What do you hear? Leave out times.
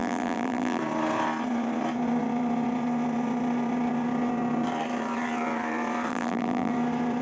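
Electric wood jointer-planer running with a steady motor hum.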